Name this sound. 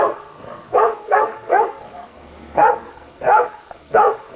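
dog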